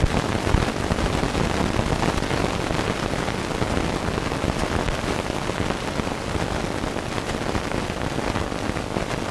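Steady hiss and crackle of an old film soundtrack, with a few sharp clicks near the start and one more about five seconds in.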